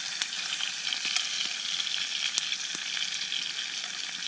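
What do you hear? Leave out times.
Food frying in a pan over a campfire.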